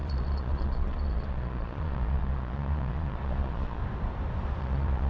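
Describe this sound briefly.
Steady low rumble of road traffic.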